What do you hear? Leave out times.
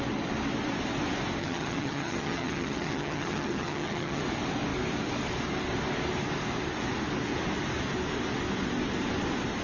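Muddy flash-flood torrent rushing down a steep hillside, a loud, steady roar of churning water.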